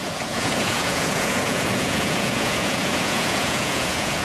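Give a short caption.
Small waves breaking and washing up a sandy beach.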